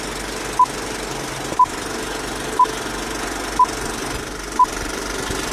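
Film countdown leader: a short beep once a second, five times, over the steady whirring clatter of a film projector, followed near the end by two brief rising chirps.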